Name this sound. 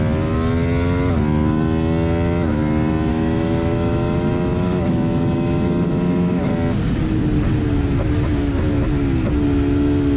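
motorcycle engine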